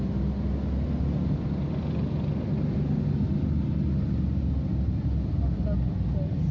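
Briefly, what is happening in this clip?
Car engine and road noise heard from inside the cabin while driving. The engine note slowly rises and falls as the car speeds up and slows.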